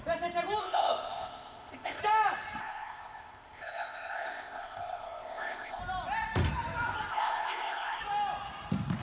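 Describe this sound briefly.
A soccer ball struck several times on an indoor pitch, sharp thuds echoing around a large hall, amid men's shouts from players and spectators.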